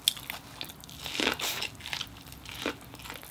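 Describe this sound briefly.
Close-miked eating: a person chewing and biting corn on the cob from a seafood boil, with many small wet mouth clicks and four louder crunching bites spread through.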